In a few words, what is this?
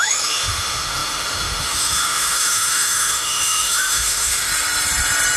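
circular saw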